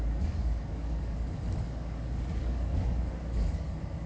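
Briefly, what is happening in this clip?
Cabin sound of a Volvo B12BLEA articulated bus under way.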